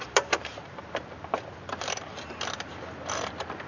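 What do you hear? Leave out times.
Hand ratchet wrench clicking in short runs as screws are loosened.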